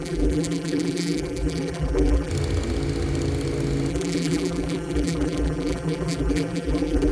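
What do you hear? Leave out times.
Motorcycle engine running steadily at cruising speed, its note drifting only slightly, over a constant low rumble of wind and road noise.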